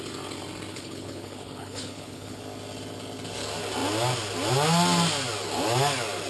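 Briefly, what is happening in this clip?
Chainsaw running steadily at low speed.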